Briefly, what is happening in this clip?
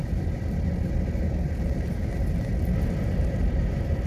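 Steady low rumble inside a moving car's cabin: engine and tyres rolling over a snow-covered street.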